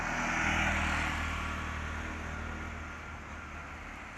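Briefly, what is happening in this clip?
Road traffic: motor vehicles passing on a paved road.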